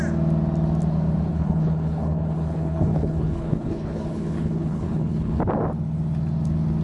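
An engine running with a steady, even drone that cuts off suddenly about six and a half seconds in.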